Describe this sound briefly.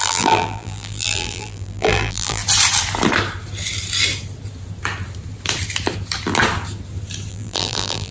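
Small clear plastic cups tapped and shaken as sequins and glitter are poured into a glass tray.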